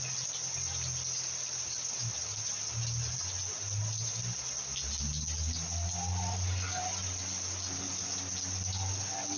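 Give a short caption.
Steady rain falling, a constant hiss of drops on the roof and the wet ground.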